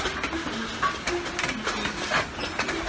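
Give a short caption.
Freight train of hopper, gondola and tank cars rolling past, steel wheels clicking over the rail joints.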